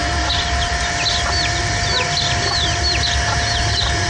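Chicks peeping over and over: short, high, falling peeps about three a second, with a steady faint hum underneath.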